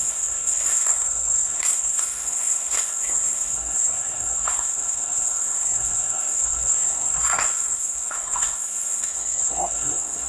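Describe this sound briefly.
Steady, high-pitched chorus of insects droning without a break, with a few faint scattered clicks and snaps.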